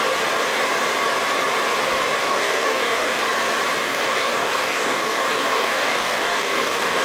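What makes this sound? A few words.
hair dryer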